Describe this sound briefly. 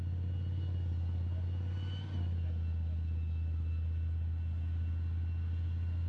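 Gepard self-propelled anti-aircraft tank driving.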